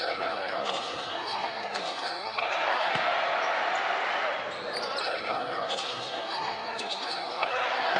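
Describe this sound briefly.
Basketball game sound in an echoing arena: indistinct crowd voices, with a ball bouncing on the hardwood court now and then.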